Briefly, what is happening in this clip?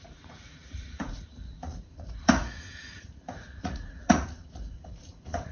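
Silicone spatula stirring chopped chocolate in a stainless steel bowl over a saucepan (bain-marie): irregular soft scrapes and taps of the spatula against the steel.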